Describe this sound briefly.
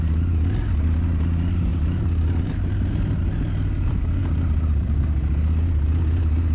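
KTM 790 Adventure S's parallel-twin engine running steadily under way on a rocky dirt trail, over a steady rush of wind and tyre noise.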